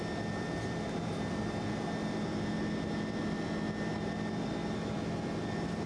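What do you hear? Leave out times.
Airbus A330-200 turbofan engines running at climb power, heard from inside the cabin beside the wing. A steady, loud rush of engine and airflow noise with a few constant whining tones, unchanged throughout.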